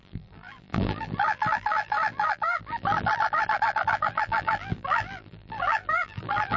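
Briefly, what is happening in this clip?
Snow geese honking: loud, rapid calls in bursts with short gaps.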